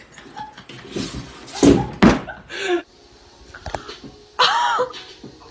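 A wooden wardrobe door knocking twice, about half a second apart, as a cat clambers on its top edge; a short vocal exclamation follows near the end.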